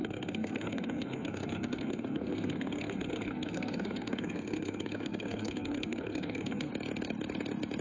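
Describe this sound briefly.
Two-stroke engine of a large RC model biplane idling after a starter-motor start.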